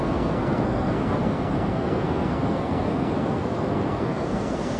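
River rapids on a high-medium river: white water pouring over a rock ledge, a steady loud rush with a ragged low rumble.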